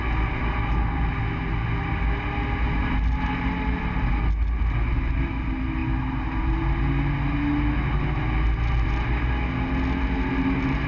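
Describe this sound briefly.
Subaru BRZ's flat-four engine pulling at speed, heard from inside the cabin, its pitch rising and falling again and again as the revs climb and drop through the corners, over a steady low road rumble.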